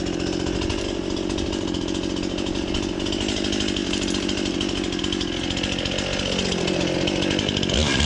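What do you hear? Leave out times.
Two-stroke chainsaw bucking a log into firewood.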